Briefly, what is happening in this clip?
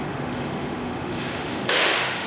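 A man's voice over a steady, rumbling room noise.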